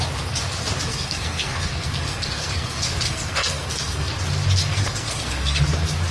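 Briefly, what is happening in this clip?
Rain falling on a muddy flooded puddle: a steady patter of many drops striking the water, with a low hum underneath.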